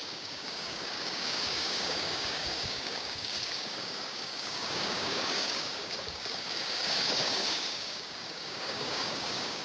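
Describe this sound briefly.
Sea waves breaking and washing against shoreline rocks.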